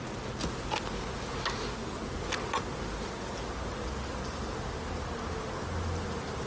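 Honeybees buzzing around an open hive, a steady hum. A few sharp clicks between about a half and two and a half seconds in, as a metal hive tool knocks against the wooden frames.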